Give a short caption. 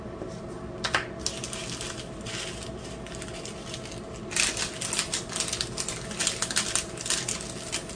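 Small plastic zip-lock bags of rhinestones being handled, crinkling and rustling.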